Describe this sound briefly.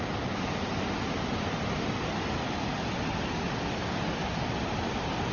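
Loud, steady rushing of river water spilling over a dam, an even wash of noise with no breaks.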